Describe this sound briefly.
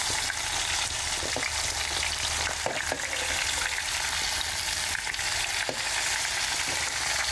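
Stuffed bitter gourds sizzling steadily in hot oil in a tava as they are turned, with a few light clicks of a metal spatula against the pan.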